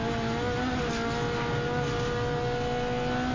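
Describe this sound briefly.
Rally car engine at high revs, heard from inside the cockpit. It holds a near-steady pitch for long stretches.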